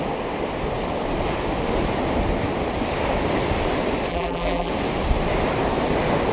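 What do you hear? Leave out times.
Strong surf breaking and washing onto the beach in a steady, continuous rush, with wind buffeting the microphone.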